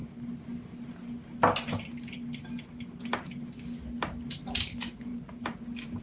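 Silicone spatula scraping against glass bowls and folding thick, wet muffin batter by hand: irregular soft scrapes, taps and squishes, the loudest about one and a half seconds in. A steady low hum runs underneath.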